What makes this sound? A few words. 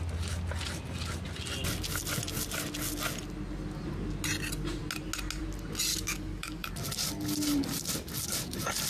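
grinding stone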